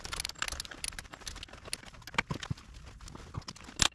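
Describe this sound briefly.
Tools at work on a flex plate's bolts: irregular metallic clicks, clinks and knocks.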